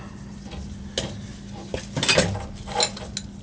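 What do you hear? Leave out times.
Irregular metal clinks, scrapes and rattles as steel gas pipe fittings and tools are handled and screwed together by hand at a gas water heater's control valve. A steady low hum runs underneath.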